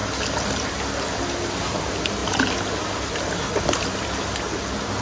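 Steady running water, like a trickle or stream, with a few faint small splashes or knocks.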